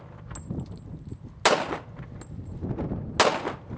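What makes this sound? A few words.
gunshot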